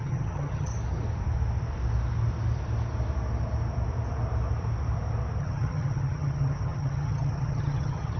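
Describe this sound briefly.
Insects trilling steadily in two high unbroken tones, with scattered short high chirps, over a low steady rumble.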